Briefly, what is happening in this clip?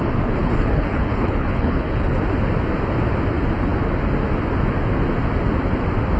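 Whitewater rapids below a dam's spillway: a steady, even rushing of heavy water over rocks.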